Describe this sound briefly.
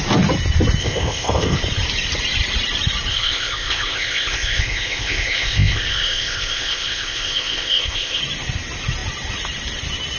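Jungle river ambience: a steady high-pitched insect drone.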